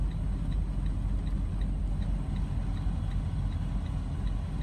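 Steady low rumble of a semi truck driving on tire chains, heard inside the cab, with a faint regular tick about three times a second.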